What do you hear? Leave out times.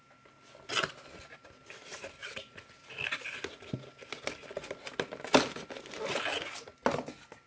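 A cardboard box being handled and slid off a plastic Facebank coin bank.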